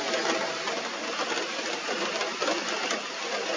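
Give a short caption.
Steady monsoon rain falling through a forest canopy and pattering on broad wet leaves, a dense hiss thick with small drop taps.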